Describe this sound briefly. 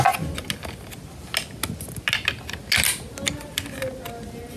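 LEGO-brick M1 Garand toy rifle being reloaded by hand: a run of sharp plastic clicks and clacks as the parts are worked.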